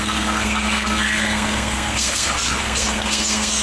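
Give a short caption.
Water trickling in a small aviary pond over a steady low hum.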